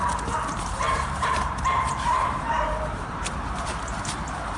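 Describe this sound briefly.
Greyhound whining and yipping: a thin high whine that breaks off and returns several times. A low wind rumble on the microphone runs underneath.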